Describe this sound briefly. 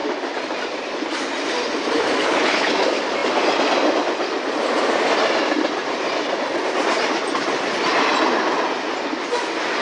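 Freight train cars rolling past close by: steady steel-wheel-on-rail noise with the repeated clickety-clack of wheels crossing rail joints.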